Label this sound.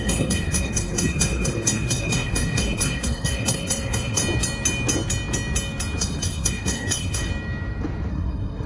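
crossing bell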